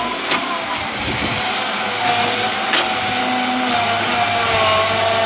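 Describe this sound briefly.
Hydraulic excavator running steadily while digging, its engine and hydraulics giving a wavering whine, with three sharp clanks as the steel bucket strikes stony ground.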